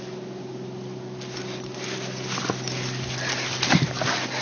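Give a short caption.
A dog panting faintly during a tug-of-war with a plush toy, with scattered soft rustles and small clicks.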